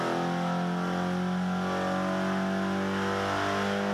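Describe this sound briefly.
Nissan 240SX's rebuilt KA24DE 2.4-litre inline-four under full throttle on a chassis dyno.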